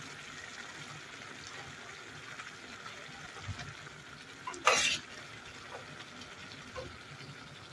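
Pan of sauce simmering with a steady soft sizzle while a spoon stirs the white beans into it, with one loud short scrape or knock of the spoon against the pan about five seconds in and a few light ticks after.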